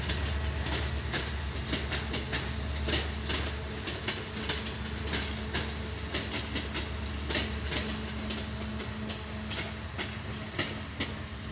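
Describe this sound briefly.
Passenger train of double-deck coaches rolling past, its wheels clacking regularly over the rail joints over a steady low hum.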